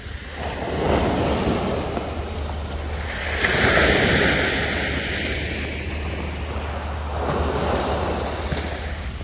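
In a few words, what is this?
ocean waves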